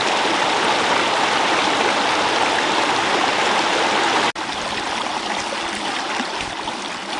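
Steady rushing of a rocky jungle stream, water running fast over and between boulders. It drops out for an instant at a cut just past halfway, then carries on a little quieter.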